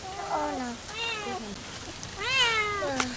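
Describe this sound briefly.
Domestic cat meowing over and over in short calls that rise and fall.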